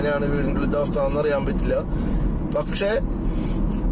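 A voice talking over the steady low rumble of a car driving at highway speed, heard from inside the cabin.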